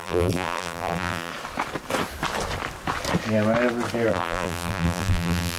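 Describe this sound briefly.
Footsteps on gravelly dirt and rock, an irregular run of steps.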